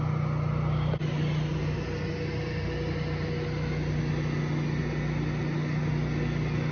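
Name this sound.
machine hum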